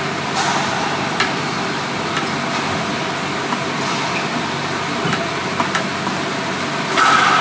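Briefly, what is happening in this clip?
Racquetball being struck during a rally on an enclosed court: a handful of sharp cracks of ball off racquet and walls, spread out, each with a short echo.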